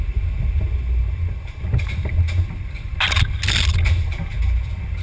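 Onboard sound of an RC scale crawler driving a dirt trail: a steady low rumble from the chassis and drivetrain shaking the body-mounted camera. About three seconds in there are two short crunching scrapes, in quick succession.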